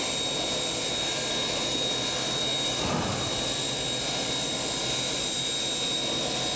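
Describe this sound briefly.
Steady hissing roar of a steam locomotive standing in steam as the turntable slowly rotates it, with a constant high whine.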